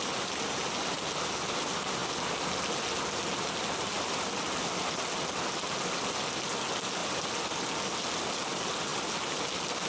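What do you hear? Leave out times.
Heavy rain falling in a steady, dense hiss.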